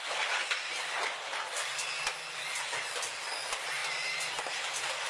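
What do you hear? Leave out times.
Robotic body-framing line working on a car body: a hissing mechanical din full of sharp clicks and knocks of clamps and fixtures.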